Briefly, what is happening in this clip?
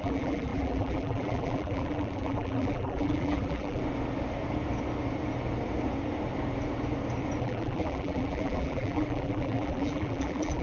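Steady mechanical drone of a 100-horsepower steam boiler plant running, a constant hum with a rushing noise.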